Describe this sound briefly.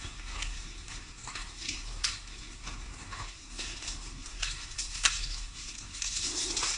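Threadfin fish fillet sizzling in hot oil in a wok as it pan-fries, a steady crackling hiss with frequent small pops.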